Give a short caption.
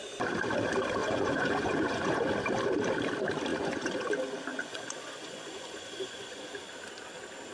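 Scuba diver breathing through a regulator underwater.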